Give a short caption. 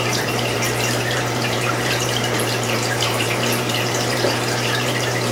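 Saltwater aquarium water trickling and dripping steadily over a constant low hum.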